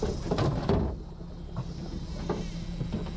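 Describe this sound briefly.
A boat engine running with a steady low hum.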